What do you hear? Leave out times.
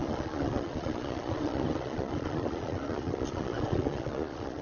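Motorcycle engine running steadily while riding along a dirt path, with wind buffeting the microphone.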